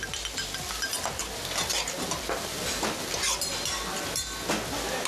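Steak and bean sprouts sizzling on a hot teppanyaki flat-top griddle, with irregular sharp clicks and clinks of metal utensils against the steel.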